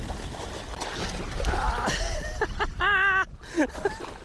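Musky thrashing and splashing at the water's surface beside the boat as it is netted, with a loud wavering shout about three seconds in.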